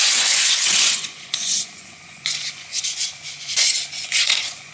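Tissue paper crinkling loudly as a knife is unwrapped, dying down after about a second, followed by a few short rustles and scrapes of paper being handled and a paper sleeve slid along the knife blade.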